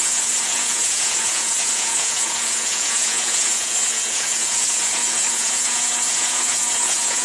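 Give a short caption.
ORPAT blender with a stainless-steel jar running at full speed, its motor whining steadily while whole dried turmeric pieces rattle and grind against the steel jar. The motor runs continuously.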